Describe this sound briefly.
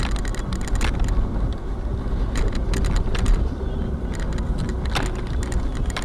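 A car driving, running steadily with a low rumble, with many small clicks and rattles throughout.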